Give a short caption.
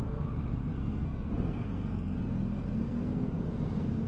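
Harley-Davidson Sportster V-twin engine running while riding.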